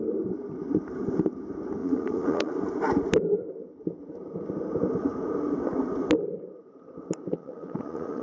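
Swimming-pool noise heard through an underwater camera: a steady muffled rumble with scattered sharp clicks, dipping briefly about seven seconds in.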